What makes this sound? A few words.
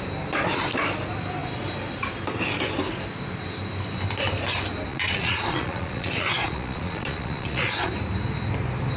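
spatula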